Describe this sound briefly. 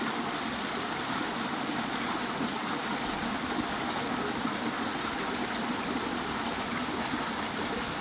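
Small mountain brook running over rocks: a steady, even rush of water.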